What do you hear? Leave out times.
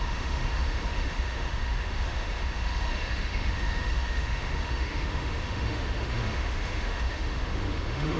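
Steady rushing of a shallow creek running over gravel and rocks, with a deep rumble underneath.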